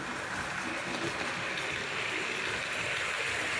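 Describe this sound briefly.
Hornby OO gauge Terrier model locomotive running past with its coaches, its motor whirring and its wheels rattling on the track.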